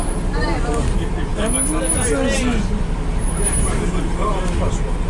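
Bus engine running steadily as it drives along, heard from inside the cabin, with passengers' voices talking over it.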